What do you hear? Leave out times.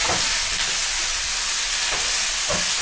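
Pieces of pork belly frying in their own rendered fat in a non-stick pan with no added oil, giving a steady sizzle while they brown. A wooden spatula stirs and scrapes the pan, with scattered clicks and taps.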